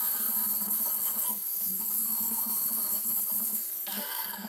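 Handheld angle grinder grinding the end of a steel railroad rail: a steady high-pitched whine with a grating hiss. About four seconds in the whine changes as the grinder comes off the steel.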